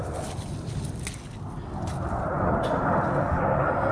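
Fighter jet flying overhead: a low rumble with a rushing noise that grows steadily louder from about halfway through.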